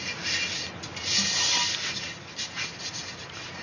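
Hands rubbing and scraping on a ceramic pot, in several short stretches, the longest about a second in.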